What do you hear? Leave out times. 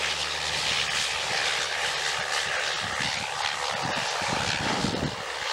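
The single Pratt & Whitney PT6A turboprop of a Cessna 208 Caravan drones steadily, growing louder as the plane closes in on landing. Its propeller tones drop slightly in pitch as it passes low along the runway.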